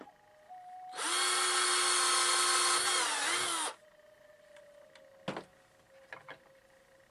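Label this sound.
drill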